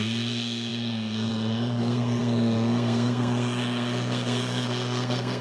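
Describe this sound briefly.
Valmet tractor's diesel engine running flat out under load as it pulls a weight sled.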